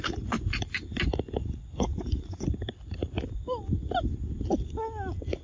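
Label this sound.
monkey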